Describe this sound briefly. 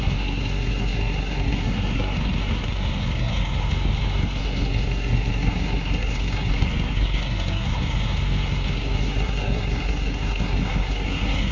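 A heavy engine idling steadily, a constant low drone with no change in pitch or level.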